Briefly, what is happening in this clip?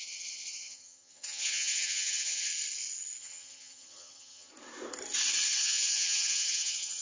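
Battery-powered toy Thomas engine running while held in the hand.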